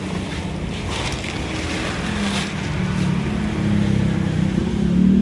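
Plastic wrapping crinkling and rustling in several short bursts as it is pulled off a birdcage, over a steady low engine hum from a vehicle that grows louder over the last few seconds.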